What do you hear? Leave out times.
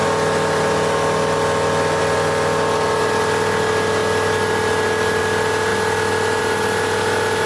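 Flight Design CTLS light-sport aircraft's piston engine and propeller running at a steady cruise power, heard from inside the cockpit as a loud, even drone with a constant pitch.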